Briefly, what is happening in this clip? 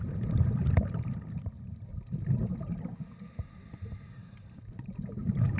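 A scuba diver breathing through a regulator underwater.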